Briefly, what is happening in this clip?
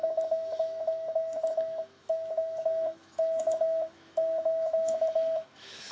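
Morse code (CW) on a ham radio transceiver: a single steady tone keyed on and off in rapid dots and dashes.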